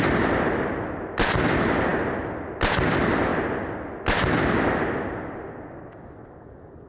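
Four single shots from an AR-15 rifle firing 5.56 mm M855 Green Tip rounds, about a second and a half apart, each sharp crack trailing off in a long rolling echo; the last echo fades away over about three seconds.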